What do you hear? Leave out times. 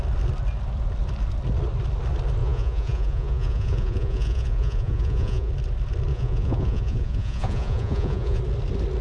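Steady wind rushing and buffeting over the microphone of a GoPro carried on a moving bicycle, a low rumble with no break.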